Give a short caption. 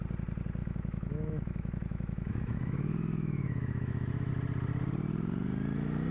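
Ducati Streetfighter V4's V4 engine under the rider.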